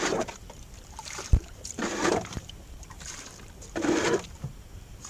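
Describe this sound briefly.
Water being bailed out of a small fishing boat's hull.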